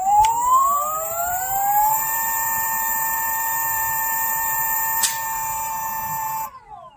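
Electric skateboard hub motor spinning its wheel in the air on the high speed setting: a whine that rises in pitch for about two and a half seconds, holds steady, then falls away and stops about six and a half seconds in as the motor winds down.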